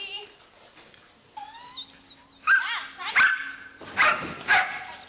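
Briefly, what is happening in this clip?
A dog barking loudly in repeated clusters of short, sharp barks while it runs an agility sequence.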